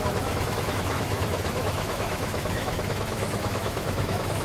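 A small wooden tour boat's engine running steadily at low speed, a constant low throb with a fast even pulse.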